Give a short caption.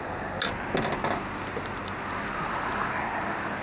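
Steady rush of wind and river water, with a few sharp knocks and clicks.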